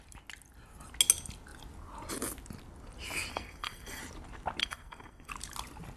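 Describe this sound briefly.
Close-up eating sounds: two people chewing and slurping saucy noodles and rice cakes in rosé tteokbokki, with wet mouth smacks scattered throughout.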